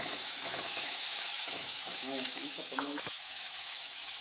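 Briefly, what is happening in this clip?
Diced onion and bacon sizzling in hot bacon fat in a stainless steel pan, with a steady hiss.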